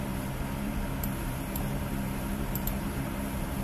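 A steady low mechanical hum, with four faint short ticks in the middle.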